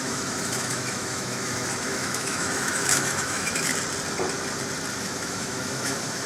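Rivarossi D245 model diesel locomotive running on the track: a steady faint whir of its motor and wheels on the rails, with a sharp click a little over two and a half seconds in.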